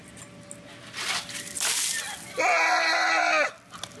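A bucket of ice water poured over a man, a splashing rush about a second in, followed by a loud, held scream of about a second.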